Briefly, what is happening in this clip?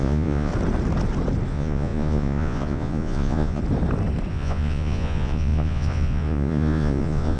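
Mountain bike descending a dirt trail at speed: wind rushing over the camera's microphone, with a steady low rumble of tyres on the ground and frequent short clatters of the bike over bumps.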